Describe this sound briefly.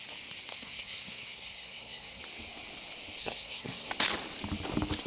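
Steady, high-pitched chorus of summer insects in a sunny vegetable garden, unbroken throughout.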